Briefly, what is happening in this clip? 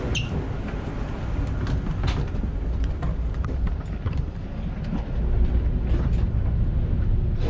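Inside a KTX high-speed train carriage: a steady low hum of the train's cabin, with scattered clicks and knocks of footsteps and luggage as passengers board and move down the aisle.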